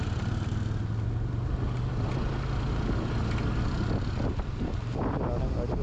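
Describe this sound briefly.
Motorcycle riding over a rough gravel road, heard from a camera on the rider: the engine runs under heavy wind buffeting on the microphone, with frequent knocks and rattles from the bumpy surface.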